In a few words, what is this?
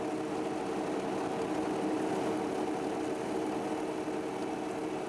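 truck engine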